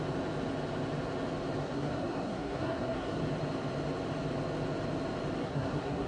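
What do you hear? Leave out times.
Vertical milling machine running steadily with its spindle motor humming while an end mill cuts an aluminium part.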